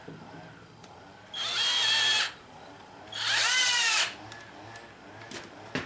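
Cordless drill driving a wood screw into a wooden anvil stump in two bursts of about a second each, the motor's pitch rising as it spins up; the second burst is louder. Two sharp knocks follow near the end.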